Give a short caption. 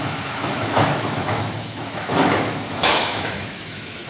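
Remote-controlled competition robots driving on a tabletop field, their motors and wheels whirring in several short noisy bursts.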